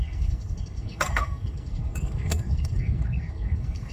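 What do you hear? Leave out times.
Outdoor ambience: a steady low rumble with scattered bird chirps and a few sharp clicks or knocks.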